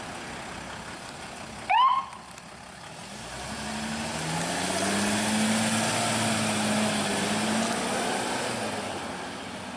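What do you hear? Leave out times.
Diesel engines of fire apparatus revving as they pull away, with heavy truck road noise.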